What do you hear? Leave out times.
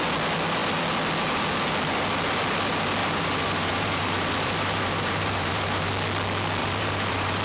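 Large Cummins diesel standby generator running steadily, with its engine and radiator fan together making a loud, continuous drone.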